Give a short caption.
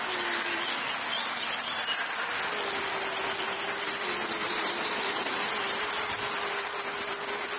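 A steady, very high-pitched shrill of crickets stridulating in a summer meadow. Faint wavering buzzes from passing bees and other flying insects come and go beneath it.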